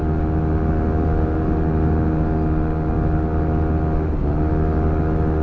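Yamaha Gravis 125 scooter's single-cylinder engine breathing through an aftermarket JVT power pipe, held at high, steady revs at its top speed of about 115 km/h. The revs dip briefly about three and a half seconds in and climb straight back.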